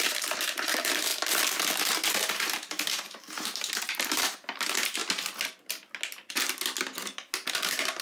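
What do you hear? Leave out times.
Clear plastic blister being pulled and torn away from its cardboard blister-card backing.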